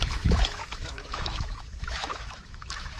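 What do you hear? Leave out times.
Hands groping and sloshing through shallow muddy water, irregular splashing and swishing.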